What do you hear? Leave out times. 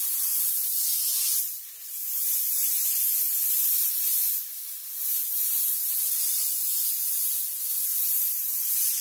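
Airbrush spraying paint in a steady hiss of air, dropping away briefly several times as the spraying eases off.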